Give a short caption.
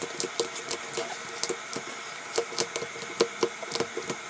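Small metal and plastic hand tools scraping and clicking against an iPhone 8 Plus's cracked glass back, with many irregular sharp ticks over a steady hum.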